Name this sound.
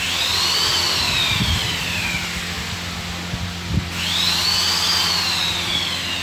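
power tool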